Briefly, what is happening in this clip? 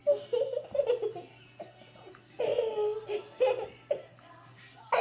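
A young child laughing in several bursts of giggles.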